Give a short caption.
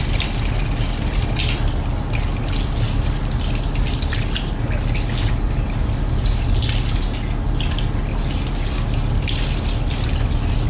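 Water from a shower hose spraying onto a bicycle's rear wheel and drivetrain, spattering and dripping onto a wet tiled floor.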